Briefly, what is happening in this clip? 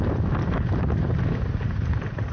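Electric mountain bike descending a rough dirt trail at speed: wind buffeting the microphone, tyres rolling over dirt and roots, and the bike rattling over bumps.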